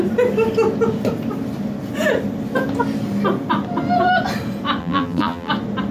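Two women laughing together in short, broken bursts.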